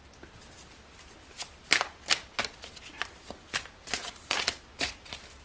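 A tarot deck being shuffled by hand: a run of crisp card strokes, about two or three a second, beginning after a second or two of quiet.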